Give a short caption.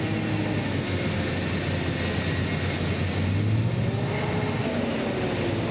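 Heavy eight-wheeled military truck engine of a BM-27 Uragan rocket launcher running steadily.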